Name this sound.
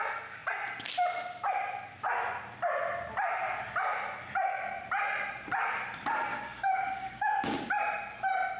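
dog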